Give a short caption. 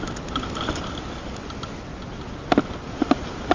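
Mountain bike rolling along a bumpy dirt track, heard from a handlebar-mounted camera.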